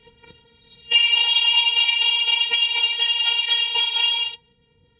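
Garrett ACE 400i metal detector giving its target tone with a fast, regular pulse as a small silver coin passes within range of its stock search coil. The tone starts about a second in, runs for about three and a half seconds, cuts off, and starts again at the very end.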